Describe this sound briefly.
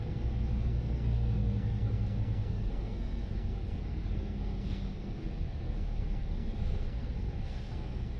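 Volvo B9TL double-decker bus under way, heard from the upper deck: a steady low rumble from its diesel engine and driveline that swells and eases several times as the bus pulls and backs off.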